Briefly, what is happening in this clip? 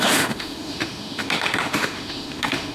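Typing on a computer keyboard: clusters of quick key clicks in short bursts, separated by brief pauses.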